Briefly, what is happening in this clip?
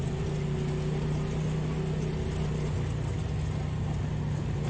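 Polaris RZR side-by-side's engine running at a steady trail speed, heard from inside the cab as a continuous drone.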